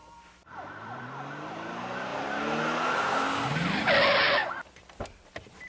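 Car engine revving up, its pitch climbing steadily over about four seconds, ending in a short harsh screech, then one sharp click.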